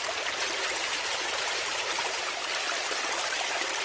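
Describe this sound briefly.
Shallow stream water running and splashing over rocks in a small cascade: a steady, even rush, bright and hissy, with little deep rumble.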